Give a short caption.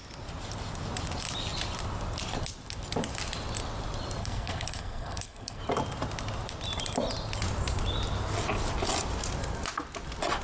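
A kitchen knife cutting raw beef ribs apart on a wooden cutting board.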